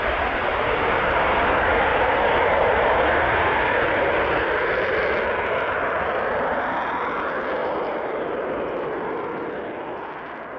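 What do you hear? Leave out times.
Jet airplane engine noise: a steady rushing roar with slowly sweeping, phasing bands like an aircraft flying past.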